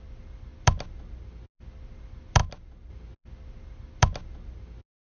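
Three computer mouse clicks, evenly spaced a little under two seconds apart. Each is a quick double click of button press and release, over a faint hiss.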